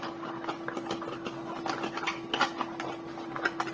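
Cardboard box and plastic packaging being handled by hand: irregular rustling with many small clicks and taps, over a steady low hum.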